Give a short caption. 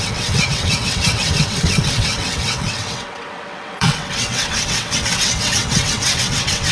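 Large Chinese cleaver being sharpened on a water-soaked whetstone: repeated back-and-forth grinding strokes of steel on wet stone.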